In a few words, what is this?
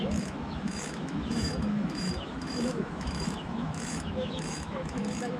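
cricket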